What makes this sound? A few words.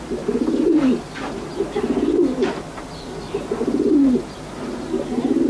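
pigeon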